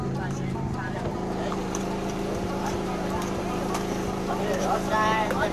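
Indistinct voices of several people talking, over a steady low hum that shifts slightly about a second in.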